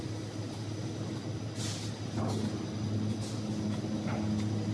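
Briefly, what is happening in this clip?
XY-TQ-A-F automatic toilet paper and kitchen towel production line running: a steady mechanical hum of motors and rollers with a hiss on top.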